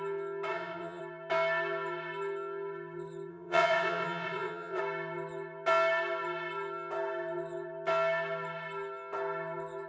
Rue Jean Jaurès, Haspres, France - Haspres - Département du Nord église St Hugues et St Achere volée - cloche grave.
Haspres - Département du Nord
église St Hugues et St Achere
volée cloche grave.